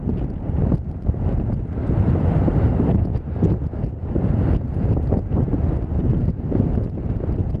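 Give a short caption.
Wind buffeting a helmet camera's microphone while riding a bicycle.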